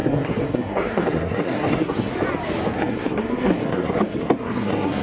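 Passenger carriages running along the track, their wheels clattering over the rails and the carriage bodies rattling, heard loud and close from an open carriage window. The sound is a steady rumble with many short knocks.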